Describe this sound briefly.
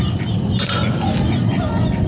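Domestic ducks calling in a string of short, repeated calls.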